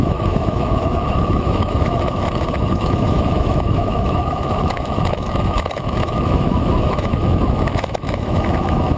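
Mountain bike descending a gravel track at speed: a loud, steady rumble of wind and tyre noise on the bike-mounted camera, with small clicks and rattles from the gravel and the bike.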